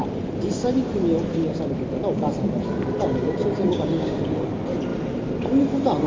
A quiet evening in the Chartres cathedral. Guided tour of Japanese tourists, speaking smoothly, and other tourists looking to the stained glass.
Chartres, France, 31 December, 17:30